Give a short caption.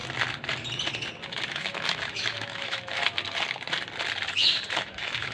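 Plastic Milo powder sachets crinkling and rustling as they are torn open and squeezed out into a bowl, with many small crackles. Birds chirp now and then in the background.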